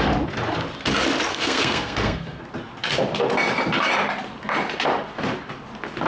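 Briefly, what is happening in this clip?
A rapid, irregular run of knocks, thumps and bangs from someone moving about and handling things in a small room.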